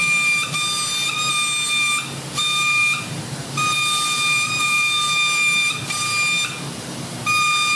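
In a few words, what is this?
whistle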